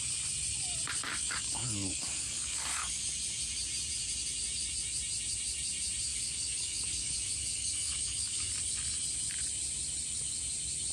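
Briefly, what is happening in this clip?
Insects chirring in a steady, high-pitched outdoor chorus.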